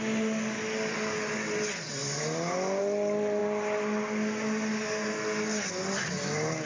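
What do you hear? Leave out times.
Volvo 945 turbo doing a burnout.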